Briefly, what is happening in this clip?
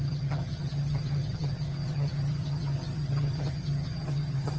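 Insects trill steadily and thinly in the background.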